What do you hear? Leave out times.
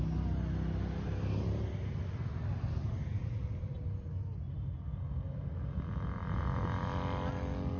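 Motorcycles of mixed types, sport bikes and cruisers, riding past one after another, their engines running continuously.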